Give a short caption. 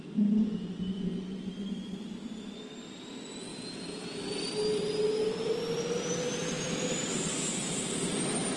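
Spey turbofan engine being turned over by its starter after shutdown to blow out a fire burning in its jet pipe.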